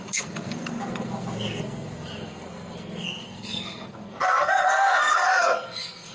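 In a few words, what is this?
rooster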